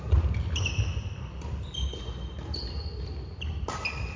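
Badminton rally on a wooden sports-hall floor: sneakers squeak several times, footsteps thud, and rackets strike the shuttlecock with sharp clicks.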